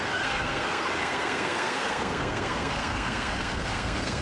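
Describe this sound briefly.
Busy city street traffic: a steady wash of road noise and vehicle engines.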